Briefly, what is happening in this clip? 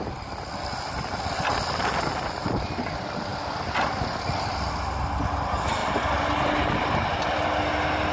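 Heavy diesel earthmoving machinery running as it works, its engine note shifting and swelling.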